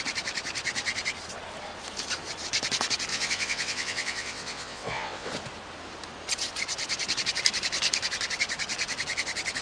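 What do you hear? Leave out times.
Hand drill friction fire: a wooden spindle spun back and forth between the palms, its tip grinding into a wooden fireboard with a fast, steady rasping rub. The rub is broken by a few short pauses. The spindle is heating the board and grinding out wood dust toward an ember.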